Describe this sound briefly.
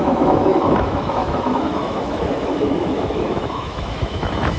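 Southeastern electric multiple-unit train running into the platform and passing close by, a continuous rail rumble.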